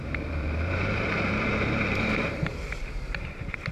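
Jet ski engine revving up for about two seconds, then dropping back, as it drives water through the hose to the flyboard's nozzles.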